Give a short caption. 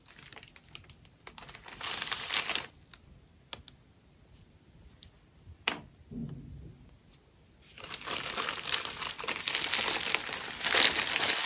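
Thin plastic packaging bags crinkling and tearing as they are handled and ripped open by hand.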